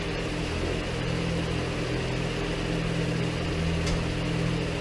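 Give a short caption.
A steady, even mechanical hum with several held low tones, like a motor or fan running.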